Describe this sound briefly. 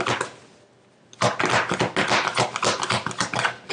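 A deck of tarot cards being shuffled by hand.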